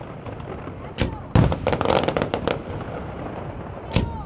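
Aerial firework shells bursting: a bang about a second in, a louder one just after it, a spell of crackling, then another bang near the end.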